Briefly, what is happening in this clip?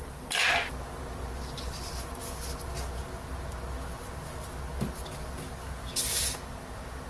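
Handling noise at a craft table.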